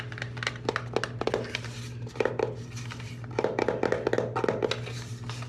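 Fingernails and fingertips tapping and scratching on the plastic body of an instant camera, in quick runs of sharp clicks, densest about three and a half to four and a half seconds in.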